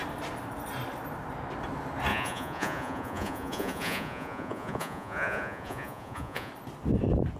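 Scattered clicks and knocks over a rustling, handled-microphone noise, with a few faint distant voices, while a cut Christmas tree is carried along a hallway. Near the end there is a loud, short low rumble of handling noise as the camera is swung round.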